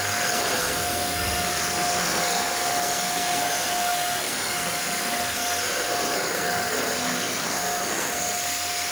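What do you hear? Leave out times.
Hand vacuum cleaner with an extension stick and floor nozzle running steadily as it is pushed over a hard floor.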